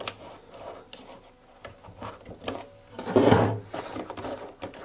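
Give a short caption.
A clamp being fitted and tightened onto a chair leg held in a vise.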